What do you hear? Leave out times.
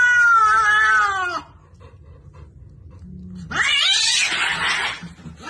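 Cats in a standoff yowling.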